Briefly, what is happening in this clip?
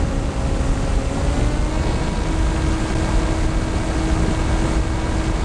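Electric motors and propellers of a camera drone humming steadily, heard from on board.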